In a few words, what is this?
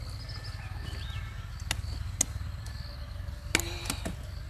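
knocking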